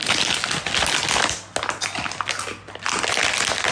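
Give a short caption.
A crinkly plastic snack packet being handled and rummaged in while someone eats from it.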